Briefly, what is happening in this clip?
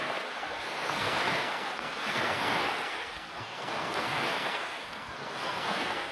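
Surf washing up on the shore, mixed with wind on the microphone.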